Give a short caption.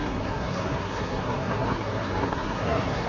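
Outboard motors on center-console boats running at speed through choppy water, their hum under a steady wash of wind and surf.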